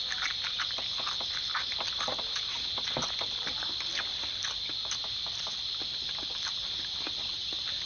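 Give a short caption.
Close-up eating sounds: faint wet chewing and mouth clicks as grilled chicken, rice and raw chili are eaten by hand, over a steady high-pitched hum.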